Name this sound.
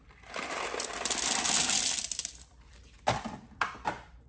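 pouring candy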